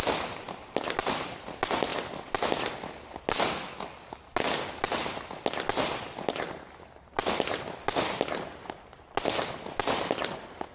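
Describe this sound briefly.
Standard Fireworks 'Witchcraft' barrage, a multi-shot firework cake, firing shot after shot.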